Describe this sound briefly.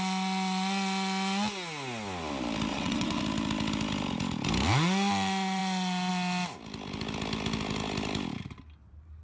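Rebuilt Stihl MS460 two-stroke chainsaw idling.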